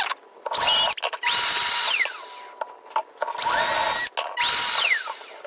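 Cordless drill with a 1/4-inch brad point bit boring holes through MDF: the motor whines up to speed, runs briefly and winds down, in several short bursts with a few clicks between.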